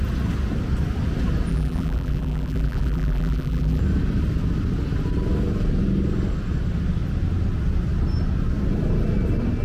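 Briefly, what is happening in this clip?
Steady rumble of road traffic on a city street, even and unbroken, with a light haze of street noise above it.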